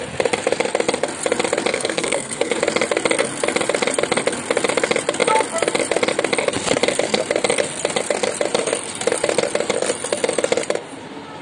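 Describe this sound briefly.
A motor-driven metal construction-set strip rapidly beating on a plastic tub lid, making a fast, continuous rattle of taps with a drum-like tone.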